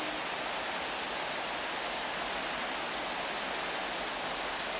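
Fountain jets rushing and splashing back into their basin: a loud, steady wash of falling water.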